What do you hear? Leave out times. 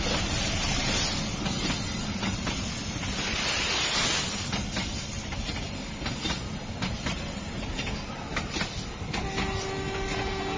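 Passenger train coaches rolling past at close range: a steady rumble and rush from the wheels, broken by repeated clicks as they run over the rail joints.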